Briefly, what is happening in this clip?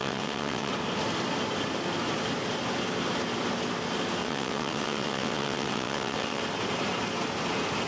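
Combine harvester running steadily under working load, with its unloading auger discharging grain into a grain trailer running alongside.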